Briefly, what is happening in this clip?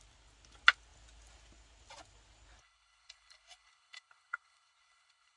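Wood fire crackling faintly.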